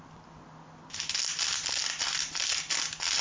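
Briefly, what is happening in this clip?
Vegetables sizzling in a hot pan as they are stir-fried with chopsticks.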